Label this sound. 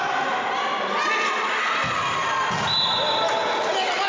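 ball bounce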